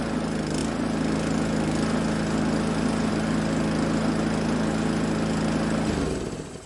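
Webb DVO130 132cc petrol lawnmower engine running steadily, its carburettor freshly cleaned of water. About six seconds in it is shut off and winds down to a stop.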